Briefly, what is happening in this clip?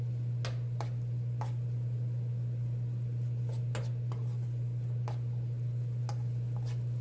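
A metal spoon stirring and scraping dried anchovies and green chili peppers in a nonstick frying pan, with sizzling and many scattered sharp clicks of the spoon on the pan. Under it runs a steady low hum, the loudest sound throughout.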